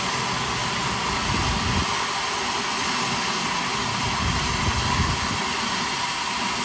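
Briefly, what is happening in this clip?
Man-made geyser erupting.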